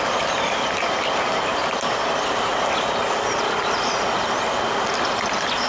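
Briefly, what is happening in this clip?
Outdoor ambience: a steady background hiss with scattered short clicks and faint bird chirps.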